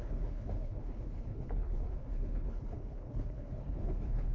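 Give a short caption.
Jeep Renegade driving on a dirt road: a steady rumble of engine and tyres on the unpaved surface.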